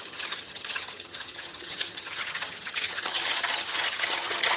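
Thin clear plastic packaging bag crinkling and rustling as hands handle it, a continuous crackle that grows louder in the second half.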